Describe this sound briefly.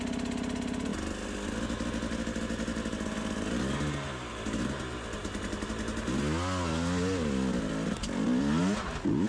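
Enduro motorcycle engine revving in repeated throttle bursts, rising and falling sharply with steadier running between, as the bike claws its way up a rocky creek bed.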